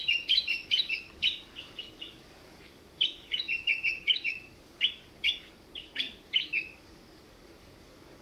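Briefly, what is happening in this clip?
Common bulbul singing.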